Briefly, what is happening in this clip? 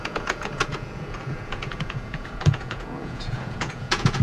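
Typing on a desktop computer keyboard.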